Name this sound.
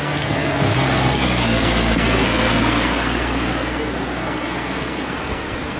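vehicle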